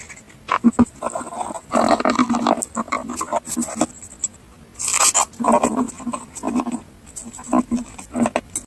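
Small pointed steel hand tool scraping and scratching copper earring pieces on a wooden table, in short irregular strokes, with two sharp taps about a second in.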